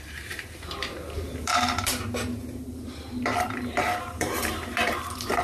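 A metal ladle stirs peanuts and cashews frying in ghee in a nonstick kadai. From about two seconds in it knocks against the pan several times, each a sharp clink that rings briefly, over a steady low hum.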